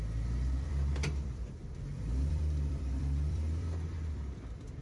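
Renault Clio 172 two-litre four-cylinder engine, fitted in a Peugeot 309 rally car, heard from inside the cabin: a low, steady drone as the car is driven slowly. There is a single sharp knock about a second in.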